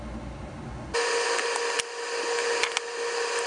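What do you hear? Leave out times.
Desoldering with a plunger-type solder-sucker soldering iron.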